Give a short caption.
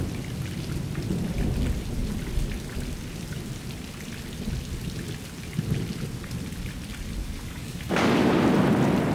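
Thunderstorm.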